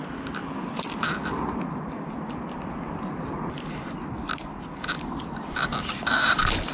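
Ultralight spinning reel being worked after a cast: a few sharp clicks, about a second in and again past the middle, then a spell of crunchy, crackling rustle near the end as the line is reeled in.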